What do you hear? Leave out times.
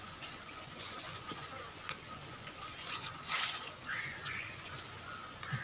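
Steady high-pitched drone of an insect chorus from the riverside forest, with a couple of faint brief rustles.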